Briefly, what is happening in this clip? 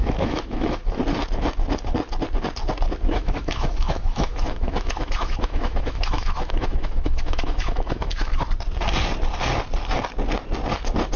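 Close-miked chewing and crunching of crisp buckwheat snowflake-crisp pieces, a dense, irregular run of crunches.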